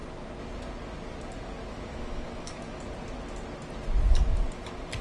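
Scattered computer mouse clicks, single and in small clusters, over a faint steady hum. A low thud about four seconds in is the loudest sound.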